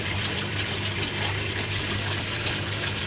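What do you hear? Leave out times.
Whirlpool AWG 371 front-loading washing machine on its rinse cycle: the drum motor hums steadily as it tumbles the wet laundry.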